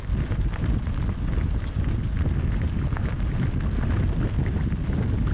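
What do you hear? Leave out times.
Wind buffeting the action camera's microphone at riding speed, over the steady rumble and rattle of a mountain bike rolling fast down a gravel trail.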